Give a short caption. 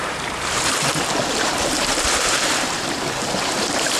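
Small waves washing onto a pebble beach.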